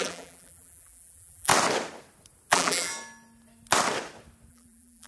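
Revolver firing four single shots, roughly a second apart. The third is followed by a brief metallic ring, as of a steel target being hit.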